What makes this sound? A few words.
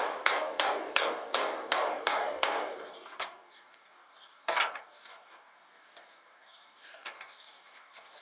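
hammer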